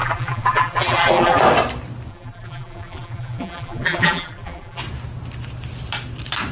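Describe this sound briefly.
Irregular clicks, taps and clatters of a screwdriver and plastic housing parts while a 33cc chainsaw's top cover is unscrewed and lifted off on a metal workbench.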